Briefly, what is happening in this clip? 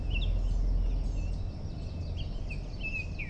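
Birds chirping in short, scattered calls over a low background rumble, with a steady high-pitched hiss underneath.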